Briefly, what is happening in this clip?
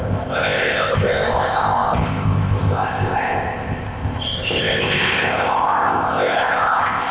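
Indoor basketball game in a reverberant sports hall: a basketball bouncing on the hardwood court, short high sneaker squeaks, and players and spectators calling out over one another.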